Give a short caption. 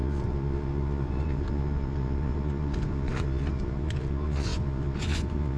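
Airbus A220 cabin noise in flight: the steady drone of its Pratt & Whitney PW1500G geared turbofan engines and rushing air, heard inside the cabin, with a steady mid-pitched whine over it. Scattered sharp clicks come through in two clusters.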